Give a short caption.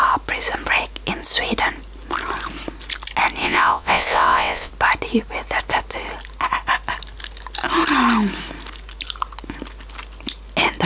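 Close-miked gum chewing: wet mouth clicks and smacks in quick succession, broken by stretches of soft whispering.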